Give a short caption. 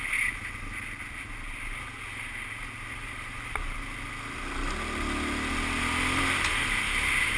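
Suzuki DR-Z400S dual-sport motorcycle's single-cylinder four-stroke engine running at speed under a steady rush of wind on the microphone.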